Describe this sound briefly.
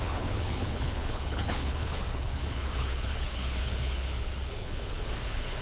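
Car driving, with a steady low engine and road rumble.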